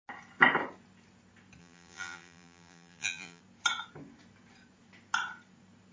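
A metal spoon clinking against a glass baking dish and ceramic plates as roast potatoes are served out, about five separate clinks and knocks, the loudest and longest about half a second in.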